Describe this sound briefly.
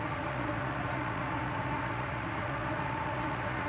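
A ship's engine and machinery running with a steady drone: a low hum with several steady higher tones riding above it.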